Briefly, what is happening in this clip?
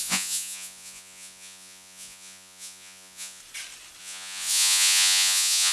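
Wet concrete poured from buckets into a rebar-filled form.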